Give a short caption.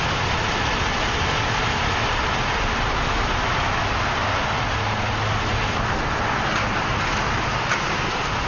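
Heavy trucks' engines and freeway traffic running steadily, a constant low rumble with no single event standing out.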